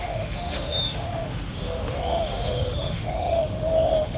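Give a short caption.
Spotted doves cooing, one phrase after another in a steady run, with small birds chirping high above them.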